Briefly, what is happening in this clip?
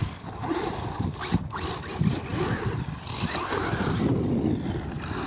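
Electric motor of a BSD Racing Blazer XB 4WD RC buggy on paddle tires whining up and down in pitch as it speeds and slides across sand.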